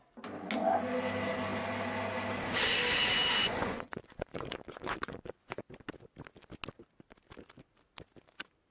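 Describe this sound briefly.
Band saw cutting a wooden board.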